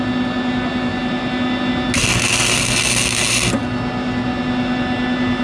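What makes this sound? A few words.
welder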